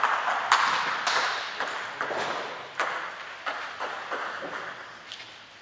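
Table tennis balls clicking off bats and table tops at irregular intervals, several tables' play overlapping in a large sports hall. The clicks thin out and fade toward the end.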